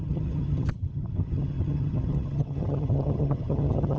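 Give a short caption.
Low, steady rumble of a train in motion.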